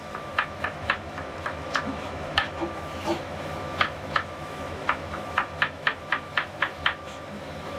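Knife chopping a shallot on a cutting board: sharp separate taps, irregular at first, then quicker at about four a second, stopping shortly before the end.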